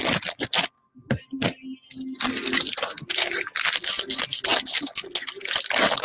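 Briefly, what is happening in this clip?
Foil wrappers of baseball card packs being torn open and crinkled, in loud rustling bursts with short pauses.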